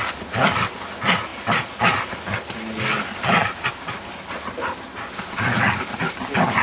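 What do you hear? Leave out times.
Groenendael (black Belgian shepherd dog) making short, irregular vocal sounds as it tugs and wrestles on a rag.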